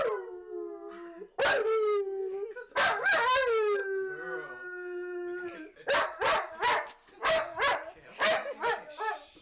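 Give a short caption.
A husky-type dog howling along with a man who howls with it: repeated howls that start sharply and slide down in pitch, some held long and steady.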